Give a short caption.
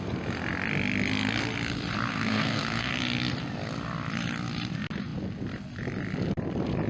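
Motocross bike engines racing on a dirt track, revving up and down in pitch as the bikes accelerate and ease off.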